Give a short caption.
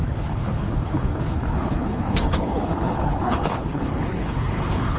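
Steady street traffic rumble.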